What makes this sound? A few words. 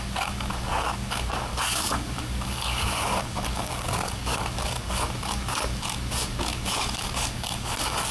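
scissors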